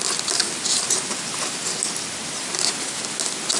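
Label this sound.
knitting needles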